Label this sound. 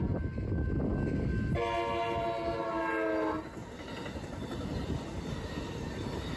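train horn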